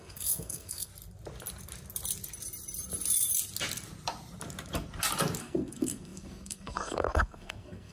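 Keys jangling in hand, with scattered clicks and rattles. A louder clunk and click about seven seconds in as the pickup's door latch is worked and the door opens.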